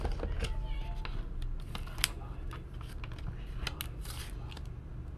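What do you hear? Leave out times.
Trading cards and a hard plastic card holder being handled on a table: scattered light scrapes and clicks.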